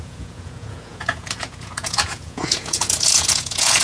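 A foil 2018-19 Upper Deck Ice hockey card pack being handled and torn open. A few light clicks and rustles come about a second in, then dense crinkling and tearing from about two and a half seconds in.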